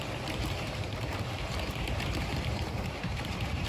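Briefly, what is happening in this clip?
Model train of red-and-cream express coaches rolling along the track.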